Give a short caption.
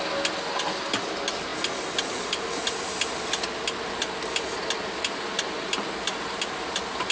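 Car cabin noise while driving slowly.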